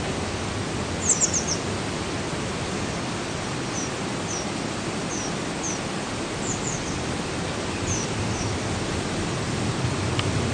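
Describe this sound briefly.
A small bird calling with short, high chirps, single ones scattered through and three quick runs of three or four notes, over a steady low rush of wind.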